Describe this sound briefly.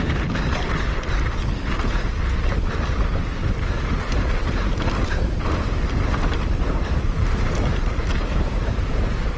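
Wind buffeting the action camera's microphone as a mountain bike rolls fast down a dirt singletrack, with steady tyre noise and scattered clicks and rattles from the bike over the rough ground.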